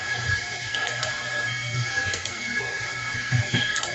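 A few faint computer mouse clicks, mostly in quick pairs, over near silence.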